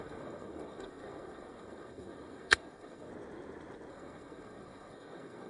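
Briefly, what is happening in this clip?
Mountain bike riding fast over a dirt singletrack: a steady rumble of tyres on dirt and wind rush.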